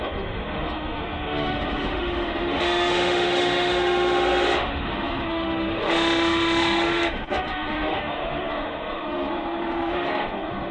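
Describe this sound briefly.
Honda CB350-based parallel-twin engine of a Drixton 350 MkII race bike, heard on board at high revs under full throttle.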